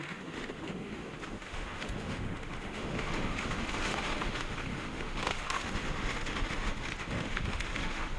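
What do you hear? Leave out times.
Specialized Kenevo mountain bike descending a dirt forest trail at speed: wind buffets the action camera's microphone with a low rumble over the hiss of tyres on dirt, and frequent sharp knocks and rattles come as the bike hits roots and bumps.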